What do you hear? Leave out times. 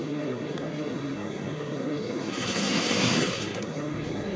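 Steady hum of an industrial sewing machine's motor running.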